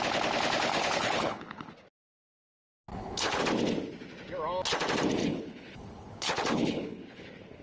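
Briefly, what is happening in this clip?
Bursts of fully automatic gunfire. First come about six short bursts from a rifle at an indoor range.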